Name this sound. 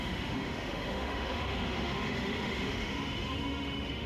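train horn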